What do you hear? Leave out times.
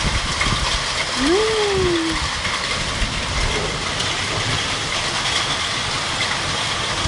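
Heavy storm downpour falling steadily, with a low rumble underneath.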